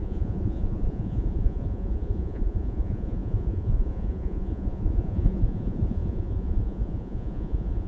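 Vehicle cabin noise while driving: a steady low rumble of engine and tyres on a snow-covered road, heard from inside the car.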